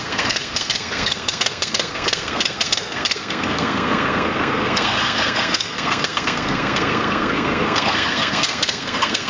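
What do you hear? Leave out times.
Freshly rebuilt Lycoming O-540 horizontally opposed six-cylinder aircraft engine running on a test stand with its propeller turning.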